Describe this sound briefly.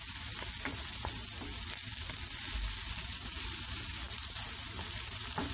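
Diced onions sizzling in hot oil in a stainless steel pan, steady throughout, with a wooden spoon stirring and now and then clicking or scraping against the pan.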